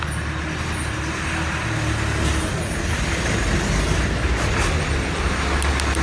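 Hiss of FM static from a small portable radio's speaker, tuned off-station near the bottom of the FM band, with a steady low rumble under it. A quick run of clicks comes near the end.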